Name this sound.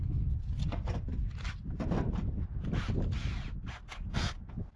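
cordless drill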